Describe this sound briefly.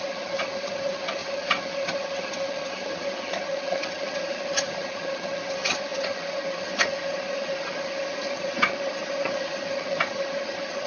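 Soldering iron and fingers working on a circuit board.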